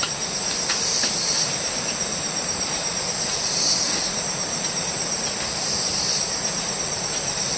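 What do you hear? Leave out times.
Tropical forest insect chorus.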